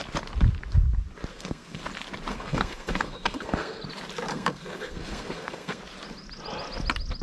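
Footsteps scuffing and crunching on rock and dry brush, with irregular clicks and a few low thumps around half a second in. A faint, high, rapidly pulsing trill sounds in the background near the end.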